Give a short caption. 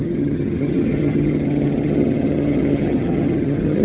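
Motorcycle engine heard from the rider's seat, a 2006 Honda CBR600RR inline-four, running at low road speed. Its revs dip and rise a few times.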